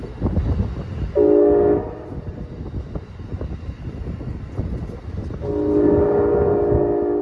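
Multi-chime train horn sounding twice: a short blast about a second in and a longer one of about two seconds near the end, over the rumble and clatter of a passing train.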